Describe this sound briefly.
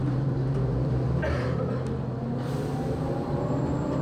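Iveco Socimi 8820 trolleybus heard from inside the passenger cabin: a steady hum.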